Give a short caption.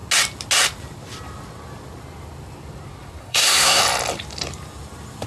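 Pressure being let out of an old basketball as a garden hose fills it with water: water and air spurt out around the hose where it is jammed into the valve hole. Four short spurts in two pairs.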